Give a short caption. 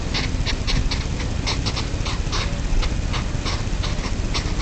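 Hedgehogs huffing and snorting in courtship, as the male circles the female.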